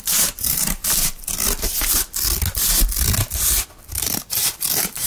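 Irregular scratchy rubbing and rustling noise, made of many short uneven strokes, that starts suddenly out of silence just after the beginning.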